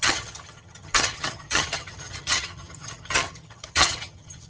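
Walking with a pushed shopping cart: a run of sharp, uneven clacks, roughly one every half-second to second, over a steady low rumble.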